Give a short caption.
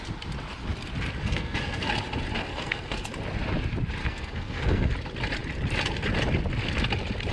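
Mountain bike rolling fast down a dirt singletrack, heard from an action camera on the bike: wind rushing over the microphone, tyres on dirt and rocks, and frequent knocks and rattles from the bike over bumps.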